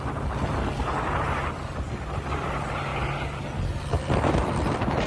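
Vehicle engine running steadily at road speed, a low even hum, with wind rushing over the microphone and swelling twice, about half a second in and again near the end.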